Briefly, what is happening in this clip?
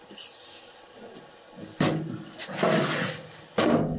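Scattered soft taps, knocks and rustles of a long, thin wooden rolling pin working a large sheet of thin flatbread dough on a cloth, with a few louder knocks.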